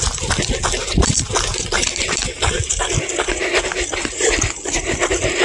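Footsteps of a walker and a Belgian Malinois crunching on a dry dirt trail, a steady run of soft irregular steps, with the dog panting.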